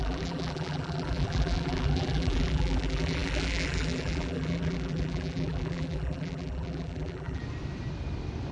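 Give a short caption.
Town street traffic: a steady rumble of passing cars and motorcycles.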